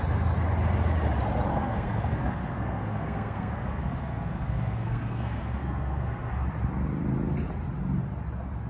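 Steady traffic noise on a busy multi-lane street: passing cars and trucks, with a low engine sound throughout. About three-quarters of the way in, one engine rises in pitch as a vehicle accelerates.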